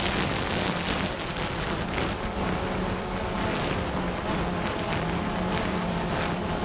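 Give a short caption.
Multirotor drone's motors and propellers buzzing steadily, the pitch wavering up and down as the motors change speed.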